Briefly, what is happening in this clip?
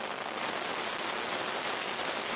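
Steady rain falling, with a few faint knocks of a mattock digging into soil and broken concrete.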